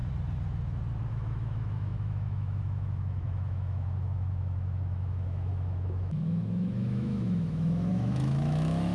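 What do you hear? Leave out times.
Lifted Jeep Wrangler Rubicon's engine rumbling steadily at low speed as it rolls out.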